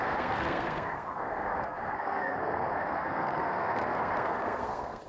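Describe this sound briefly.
Rushing wind buffeting the camera's microphone and skis sliding over packed snow on a fast downhill run.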